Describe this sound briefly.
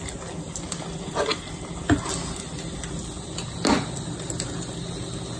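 Eggs and sliced ham frying in a nonstick pan, a quiet steady sizzle. A few sharp clicks cut through it.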